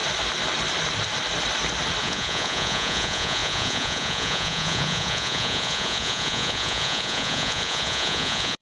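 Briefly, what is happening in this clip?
Tuna simmering in coconut milk in a pan: a steady bubbling hiss.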